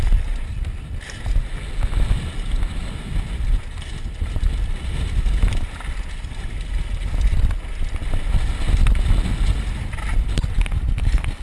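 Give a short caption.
Wind rushing over a helmet camera's microphone and the rumble of a mountain bike riding fast down a dirt trail, with a few sharp knocks along the way.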